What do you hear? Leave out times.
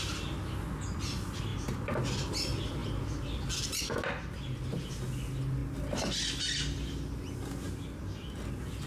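Birds calling in short, repeated squawks, with a few sharp knocks.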